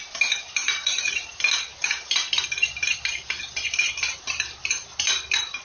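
Metal spoon clinking and scraping against a frying pan while mutton pieces are stirred with yogurt and spices: quick, irregular strokes, about three a second.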